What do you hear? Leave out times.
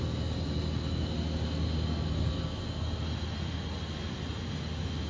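Two-extruder cascade plastic pelletizing line running: a steady, loud machine drone with a strong low hum and a few steady high whining tones.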